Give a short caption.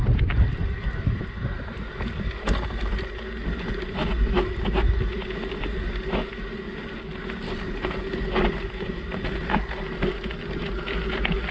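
Mountain bike ridden slowly over a rough dirt singletrack, with wind buffeting the camera microphone. Frequent small knocks and rattles come from the bike jolting over bumps, over a faint steady whine.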